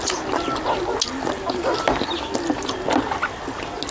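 Close-up eating sounds of people eating rice by hand: wet chewing and lip-smacking, with irregular sharp clicks.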